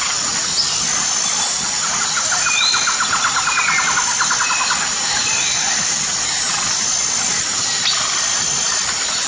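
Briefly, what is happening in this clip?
Tropical forest ambience: a steady, high insect drone.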